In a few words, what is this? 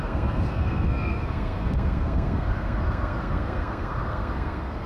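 ambient noise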